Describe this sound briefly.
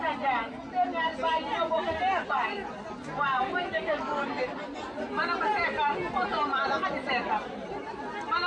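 Several people talking and chattering, with overlapping voices.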